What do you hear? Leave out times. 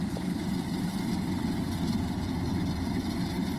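Kubota rice combine harvester's diesel engine running steadily, an even low drone without breaks.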